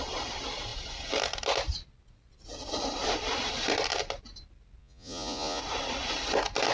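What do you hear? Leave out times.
Knife slicing through kinetic sand, one slice at a time.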